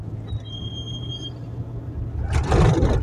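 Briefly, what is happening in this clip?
Steady engine and road hum inside a moving car's cabin.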